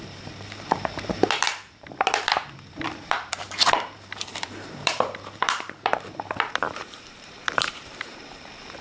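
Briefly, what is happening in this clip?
An empty plastic drink bottle crackling and crunching in irregular bursts as a small dog bites and chews it.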